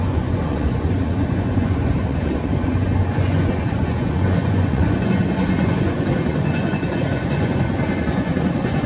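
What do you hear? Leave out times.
Passenger train coaches running at speed.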